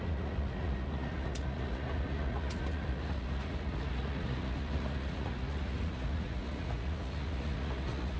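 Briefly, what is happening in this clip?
Freight train cars, covered hoppers and tank cars, rolling past close by with a steady, loud rumble of steel wheels on rail and a clickety-clack over the joints.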